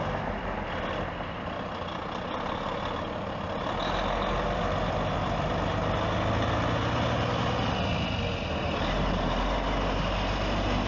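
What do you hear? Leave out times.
Volvo VNL semi truck's D12 12.1-litre inline-six turbo diesel running, its level swelling and easing off a few times.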